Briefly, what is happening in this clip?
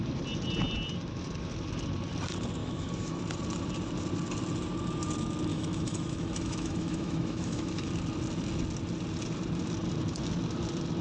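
Steady road noise inside a moving car on a wet highway: tyres hissing on the wet surface over a low engine and road rumble, with a faint steady whine.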